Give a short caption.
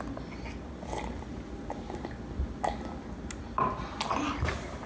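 A toddler chewing cereal and eating from a stainless steel bowl.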